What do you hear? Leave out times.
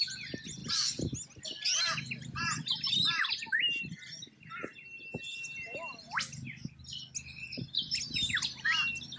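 Noisy miners calling: a busy run of short chirps and harsh squawks.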